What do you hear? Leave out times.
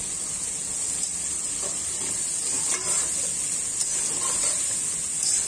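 Onions, carrots and raisins frying in oil in a pot, sizzling steadily and growing louder just after ground spices are tipped in, while a metal spatula stirs and scrapes through the masala.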